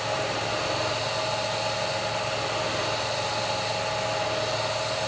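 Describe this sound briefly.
Air-driven mist coolant sprayer hissing steadily over the steady whine of a CNC machine spindle running.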